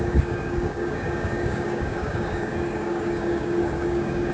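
Heavy construction machinery running steadily: a constant diesel-engine drone with a steady hum and low rumble, and one brief low thump about half a second in.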